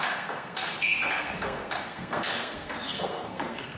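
Table tennis rally: the ball alternately cracking off the players' paddles and pinging off the table, a sharp click about every half second, some of them with a short ringing ping. The hits thin out near the end as the point finishes.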